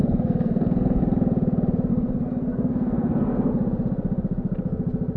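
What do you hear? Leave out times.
Honda C70's small single-cylinder four-stroke engine running through its banana-style exhaust.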